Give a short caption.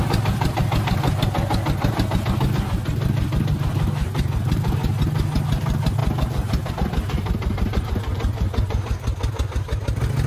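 Single-cylinder diesel engine of a sand-loaded công nông farm truck chugging steadily under load as it pulls along a muddy track.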